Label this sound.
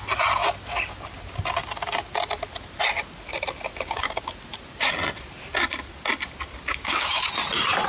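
scissors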